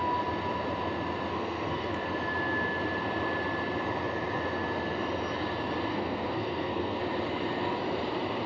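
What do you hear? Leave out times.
Distant train running on through the gorge below.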